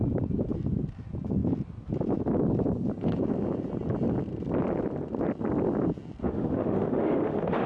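Wind buffeting the camera microphone in uneven gusts, a rumbling noise that surges and drops from moment to moment.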